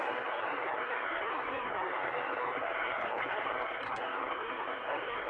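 Steady hiss from an open voice-chat microphone, with a run of light computer-keyboard typing clicks in the middle.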